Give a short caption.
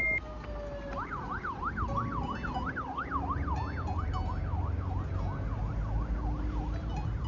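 An emergency vehicle siren in a fast yelping pattern.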